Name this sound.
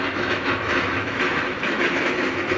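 machinery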